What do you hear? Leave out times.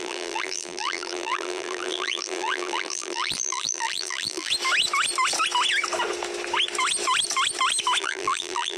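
Guinea pigs wheeking.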